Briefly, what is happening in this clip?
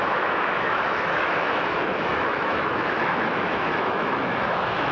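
Twin CFM56-7B turbofan engines of a Boeing 737-800 running at takeoff thrust on the takeoff roll.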